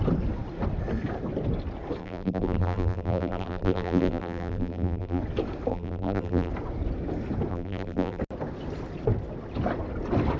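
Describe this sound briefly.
Wind buffeting the microphone outdoors by the sea: an uneven rushing noise that rises and falls.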